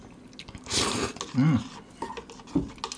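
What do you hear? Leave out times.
Eating noises.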